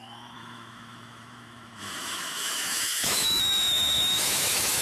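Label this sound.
rocket engine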